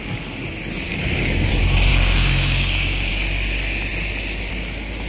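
A motor vehicle passing on a wet road: engine hum and tyre hiss swell to a peak about two seconds in, then fade.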